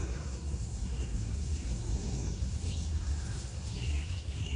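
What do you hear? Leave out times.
Outdoor ambience while walking: footsteps on grass and pavement with occasional sharp clicks, over a low steady rumble on the phone microphone. Faint bird chirps come and go.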